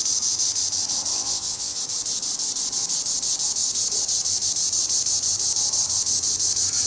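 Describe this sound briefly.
Green annual cicadas (Tibicen linnei) singing in the treetops.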